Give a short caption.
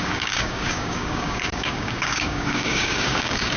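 Poker chips clicking and clacking as they are fiddled with at the table: many sharp, irregular clicks throughout.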